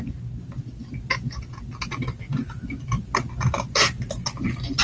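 Scissors cutting thin cereal-box cardboard: faint, irregular snips and clicks.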